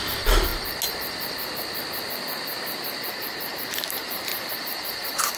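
Crickets chirring steadily in a quiet night ambience, with a few brief faint clicks and rustles.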